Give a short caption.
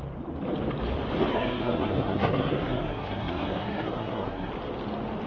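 Water splashing as a swimmer pushes off the pool wall in a backstroke start and kicks away on his back.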